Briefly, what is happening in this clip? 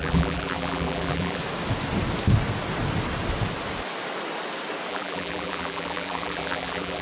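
Steady heavy rain with thunder.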